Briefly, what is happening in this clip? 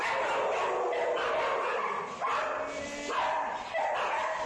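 Many kennelled dogs barking and yelping at once, with overlapping calls and hardly a break.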